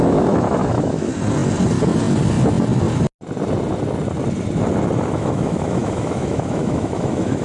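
Wind rushing over a phone's microphone on a moving motorcycle, a dense steady rumble mixed with the bike's running and road noise. The sound cuts out completely for a moment about three seconds in, then resumes.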